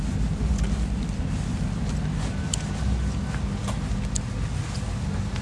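Steady low rumble of cars moving and idling in a parking lot, with a few faint ticks.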